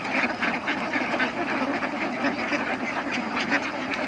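A large flock of domestic ducks quacking together: a dense, steady chorus of many overlapping calls.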